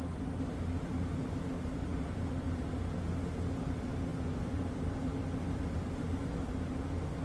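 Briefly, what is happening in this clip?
Steady hum of commercial refrigeration compressors running in a rack: a low drone with a steady higher tone, unchanging, with a few faint ticks of tubing being handled.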